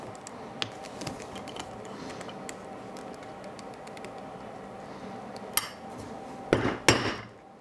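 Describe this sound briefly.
A hammer striking a metal rivet setter, peening a copper rivet and washer through leather on a steel block.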